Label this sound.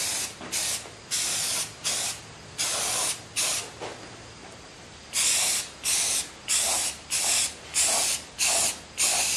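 spray can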